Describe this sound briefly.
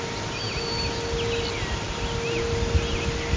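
Distant outdoor warning siren holding one faint, steady tone, which the recordist believes to be a Vortex siren sounding a minute-long alert.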